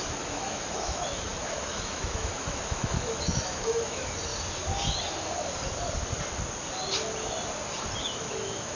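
Alaskan Malamutes play-fighting, with short throaty vocal sounds and a few soft scuffling thumps about three to four seconds in, over a steady chorus of crickets.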